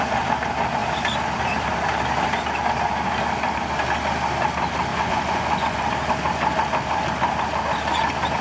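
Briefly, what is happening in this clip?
Heavy diesel earthmoving machinery running steadily, with a constant engine drone and knock and no break or change in pitch.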